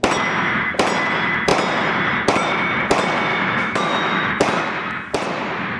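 A rapid string of about eight handgun shots, roughly one every three-quarters of a second, each followed by the ringing clang of a round steel plate target being hit. The shots echo in a large indoor range hall.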